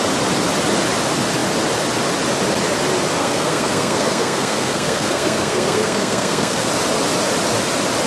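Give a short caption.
Swollen Pamba river in flood: fast, churning floodwater rushing in a steady, unbroken rush of noise.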